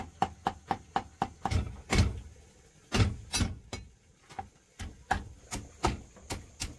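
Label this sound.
chopping and frying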